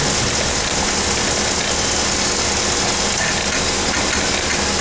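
TRS-80 Model 4 computer running as it boots from floppy disk: a low, steady hum from the machine and its drives, with a few faint clicks in the second half.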